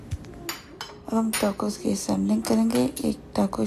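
Stainless metal tongs clinking against a ceramic serving bowl and plates several times in the first second, followed by a woman's voice talking.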